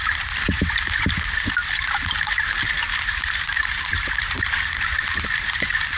rain comes. we stand under the bridge and listen underwaters of river Neris. shits and trashs flows and hit my hydrophone...
Vilniaus miesto savivaldybė, Vilniaus apskritis, Lietuva, 28 September 2019